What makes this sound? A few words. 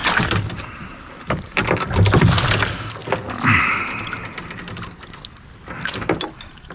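kayak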